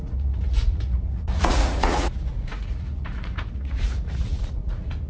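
Paper rustling in several short bursts as a manila envelope is opened and a photograph slid out, the loudest about one and a half seconds in, over a steady low hum. Near the end a fast run of rapid noises begins.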